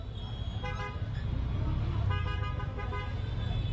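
Vehicle horns honking in busy street traffic: a short honk about a second in and longer horn blasts from about two to three seconds, over a steady rumble of engines.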